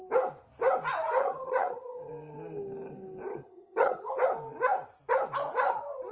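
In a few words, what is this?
dog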